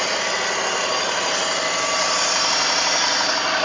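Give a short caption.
A 2003 BMW X5's engine idling steadily, heard close with the bonnet open; it ticks over smoothly with no knocks.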